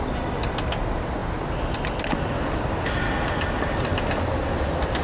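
Downy woodpecker pecking at a branch while foraging: irregular light taps, with a louder knock about two seconds in, over steady low background noise. A couple of faint, high, short bird calls are heard near the start and near the end.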